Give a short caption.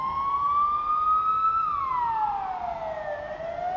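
Emergency vehicle siren wailing.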